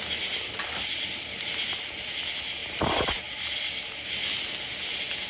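Ribeye steaks sizzling on a wire grill grate over a wood campfire: a steady hiss with faint crackles from the burning wood. One brief louder sound comes about halfway through.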